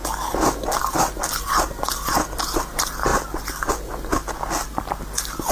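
Crisp crunching and chewing of a hard pink corn-cob-shaped snack, close to the microphone: a quick, irregular run of crackling crunches.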